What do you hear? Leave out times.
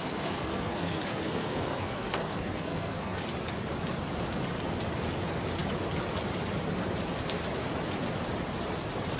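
Steady rain: an even hiss with scattered faint drop ticks.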